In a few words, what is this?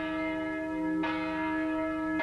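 bell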